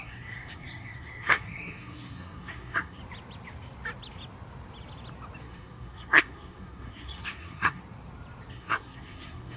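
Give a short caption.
Mallard hen and her ducklings calling.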